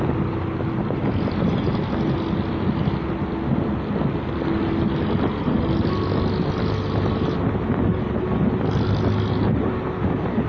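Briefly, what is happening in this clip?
Motorcycle riding along a road, its engine running at a steady pace under rough wind and road noise on the microphone, with a few short rushes of hiss.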